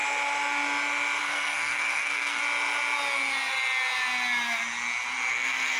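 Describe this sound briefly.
Dremel rotary tool with a wire brush running steadily at high speed, its pitch sagging briefly a few times as the brush bears on the cuckoo clock's pivots and verge to clean off burrs.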